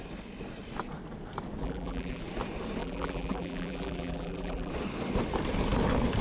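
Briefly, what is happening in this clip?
Mountain bike riding down a dirt trail: wind rumbling on the microphone, tyre noise and scattered rattling clicks from the bike.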